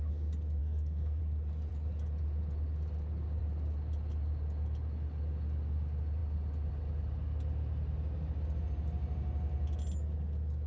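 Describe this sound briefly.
Steady low rumble of a moving vehicle's engine and road noise heard from inside the cab.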